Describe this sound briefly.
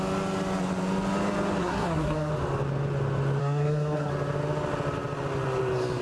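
Snowmobile engine running at low throttle as the sled carves slow turns in the snow.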